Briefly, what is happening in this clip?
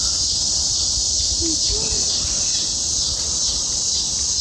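Steady outdoor insect chorus, a continuous high buzz, with a low rumble underneath.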